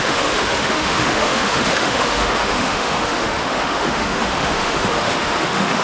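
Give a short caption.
River water rushing steadily, an even, unbroken rush of current.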